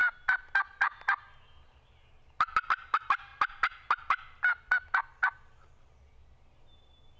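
Turkey mouth call blown by a hunter, giving two runs of loud, evenly spaced hen-turkey yelps, about four or five notes a second, with a short pause between the runs. The calling is meant to keep nearby gobblers worked up.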